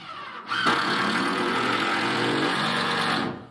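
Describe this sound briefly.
Cordless impact driver driving a screw through a 2x4 brace into a ceiling joist.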